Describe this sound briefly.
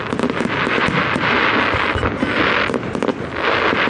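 Aerial fireworks display going off continuously: a dense run of sharp pops and bangs.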